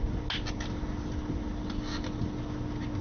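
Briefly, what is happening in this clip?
Scattered sharp plastic clicks and knocks, about ten of them, the sharpest late on, as the plastic case of a laptop power adapter is handled and pressed shut with a small knife blade worked at it, over a steady low hum.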